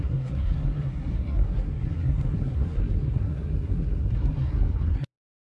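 Steady low rumble of a car driving, heard from inside the cabin: engine and road noise. It cuts off suddenly a little over five seconds in.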